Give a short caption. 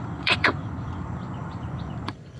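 Rose-ringed parakeet calling.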